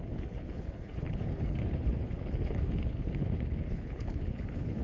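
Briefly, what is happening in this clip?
Wind rushing over a chest-mounted GoPro's microphone as a mountain bike rides along a gravel path, with the tyres crunching and rumbling over the gravel.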